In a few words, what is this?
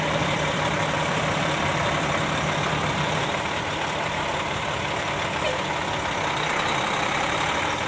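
truck engine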